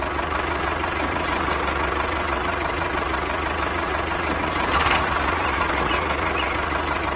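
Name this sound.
motor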